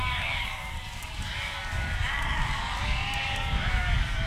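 A flock of sheep on the move bleating, many overlapping calls at once, over a steady low rumble.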